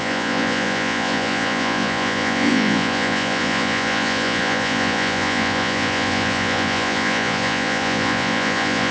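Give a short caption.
SYZG wheel loader's diesel engine running steadily while under test after a service.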